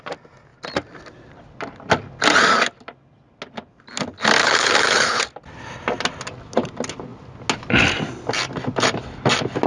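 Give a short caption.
Bolts on a crankcase ventilation filter housing being undone.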